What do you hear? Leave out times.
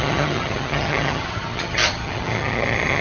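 Forklift engine running as it maneuvers.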